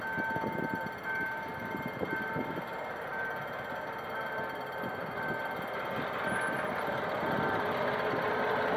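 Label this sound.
crossing alarm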